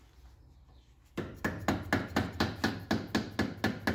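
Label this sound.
hand tool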